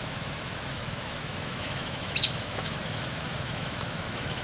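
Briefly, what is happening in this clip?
Outdoor ambience: a steady low rumble with scattered sharp clicks and short high chirps.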